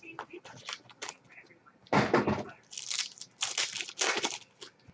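A cardboard trading-card box and its wrapped pack being torn open by hand. There is a loud tearing rip about two seconds in, then wrapper crinkling and small taps and scrapes of handling.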